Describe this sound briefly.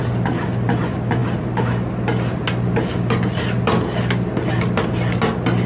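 Two steel spatulas chopping and scraping a freezing Fanta mixture on a rolled-ice-cream cold plate: a rapid, uneven run of sharp metal taps and scrapes against the steel plate, over a steady low hum.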